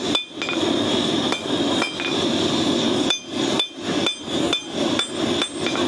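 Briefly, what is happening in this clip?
Hand hammer striking a red-hot steel blade, forged from a horseshoe rasp, on an anvil.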